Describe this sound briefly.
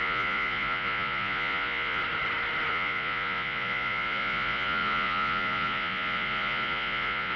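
Yamaha XJR air-cooled inline-four motorcycle engine running steadily under way, with wind rush over the bike.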